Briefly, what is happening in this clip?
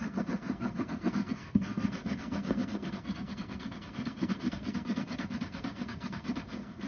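Colored pencil shading on paper: rapid back-and-forth scratchy strokes.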